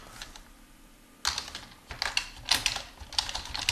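Typing on a computer keyboard: a couple of keystrokes near the start, then an irregular run of about ten key clicks from about one and a half seconds in.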